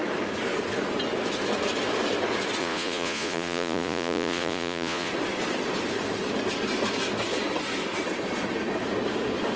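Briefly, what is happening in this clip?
Freight train tank cars rolling past close by: a steady rumble of steel wheels on the rails, with the clickety-clack of wheels passing over rail joints.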